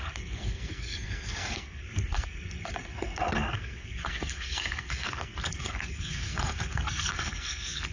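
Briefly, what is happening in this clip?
Plastic cling wrap crinkling as fingers press it into a small plastic case.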